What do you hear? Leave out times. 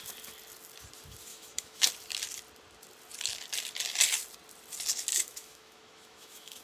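Close handling noise.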